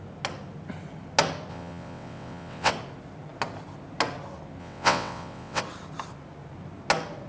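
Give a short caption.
Stylus tapping and writing on the glass of an interactive touchscreen display: about ten sharp, irregular clicks as the pen tip touches down.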